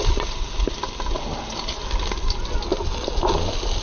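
Sliced onions sizzling as they are pushed into hot oil in an aluminium pot, a steady hiss with a few light ticks from pieces dropping in.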